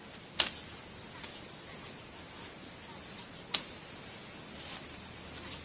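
Two sharp snips of hand pruning shears cutting orange stems, about three seconds apart. Underneath are faint chirps repeating about every two-thirds of a second and a faint steady high hiss.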